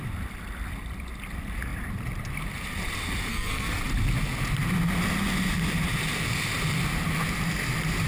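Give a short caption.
Wind and water rushing over a helmet-mounted GoPro's microphone as a kiteboard skims across choppy lake water.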